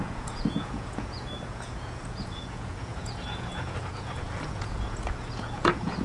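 German shepherds playing with a hard plastic ball: scattered hollow knocks and bumps as the ball is bitten, carried and pushed over dirt and roots, with paws scuffling, and one louder, sharper sound about five and a half seconds in.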